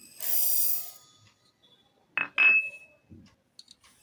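Black mustard seeds poured from a steel bowl into a steel mixer-grinder jar, a short rattling hiss, followed about two and a half seconds in by two sharp ringing clinks, the loudest sounds, then a few faint ticks.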